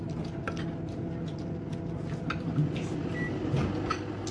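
Fork scraping and clinking against a glass food container, a few light scattered taps over a steady low hum.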